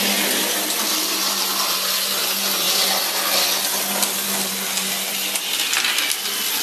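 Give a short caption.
Scratch-built brass O-scale model power truck running around the track.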